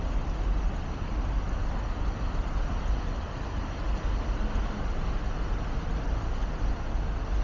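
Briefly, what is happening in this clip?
Road traffic.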